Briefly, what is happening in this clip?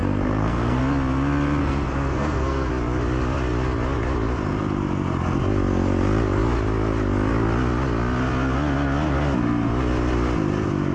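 Honda 250 four-stroke enduro motorcycle engine ridden hard, its pitch climbing and dropping over and over with the throttle and gear changes.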